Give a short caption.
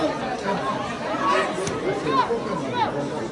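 Several overlapping voices calling and chattering at a women's football match, with no words clear; the pitch keeps rising and falling as in shouted calls.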